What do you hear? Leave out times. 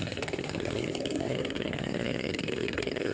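Small mini-bike engine running hard under the rider, its pitch rising and falling as the throttle is worked through the turns.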